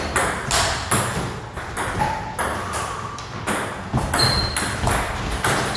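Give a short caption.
Table tennis rally: the ball clicks sharply off paddles and the table in a quick, irregular string of taps.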